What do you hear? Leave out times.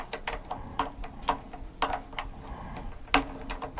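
Light, irregular clicks and rattles of guitar strings being wrapped around the tuning posts of a small three-quarter-size Stagg acoustic guitar and turned with a string winder, with strings ringing faintly now and then.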